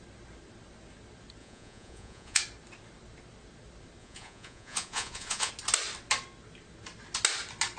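Sharp plastic-and-metal clicks from a Crosman C11 pistol being worked by hand: one click, then a quick run of clicks about four and a half to six seconds in, and two more just before a short breathy voice sound near the end.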